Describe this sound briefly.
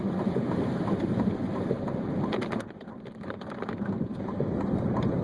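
Heavy rain on the car and tyres hissing through standing water on a flooded road, heard from inside the moving car.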